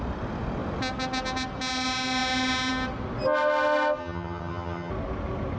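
Lorry horns sounding over the steady running of truck engines. A rapid run of about five short toots is followed by a long blast of about a second, then a shorter, higher-pitched blast.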